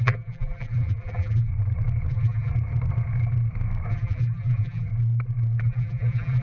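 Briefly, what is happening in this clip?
Riding noise from a camera mounted on the back of a dual-suspension mountain bike: wind buffeting the microphone and the rear knobby tyre rumbling on pavement, with frequent small knocks and rattles over bumps.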